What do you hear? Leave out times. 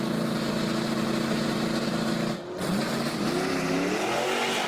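Old drag-racing pickup truck's V8 engine held at a steady high rev on the starting line.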